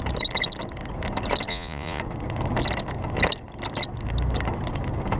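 Mitsubishi Pajero's 3.0 V6 engine running steadily as the vehicle drives slowly over a rutted dirt track, with frequent short knocks and rattles from the bumpy ride.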